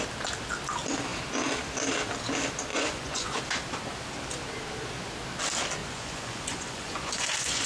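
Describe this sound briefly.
Close-up crunching and chewing of lime Flamin' Hot Cheetos in the mouth.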